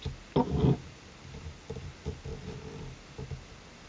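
Sharp metallic click about half a second in, with a smaller one just after, as the AR-15 bolt is handled and put back into its bolt carrier. Quieter scattered handling sounds follow.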